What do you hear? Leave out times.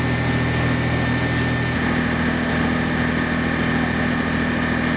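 Fire engine running its water pump to supply the hoses.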